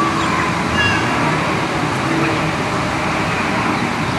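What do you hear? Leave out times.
Steady outdoor background noise under a storm sky.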